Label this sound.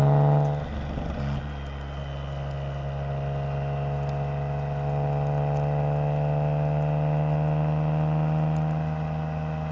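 car engine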